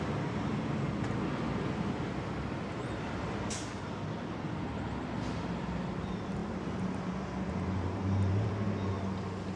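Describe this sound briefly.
A large engine running steadily, its low hum shifting up and down in pitch, under a constant roar.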